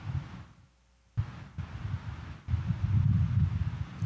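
Low, muffled rumbling and knocking in three bursts: one at the start, one about one and a half seconds in, and the loudest from about two and a half seconds on. Each begins suddenly, with dead silence between them.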